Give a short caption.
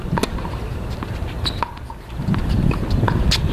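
Tennis rally on an outdoor hard court: scattered sharp knocks of the ball on racket and court.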